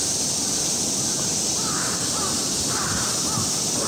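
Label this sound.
crow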